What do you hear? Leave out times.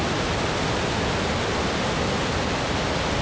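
Steady loud rushing of a waterfall, whitewater tumbling down a rocky cascade.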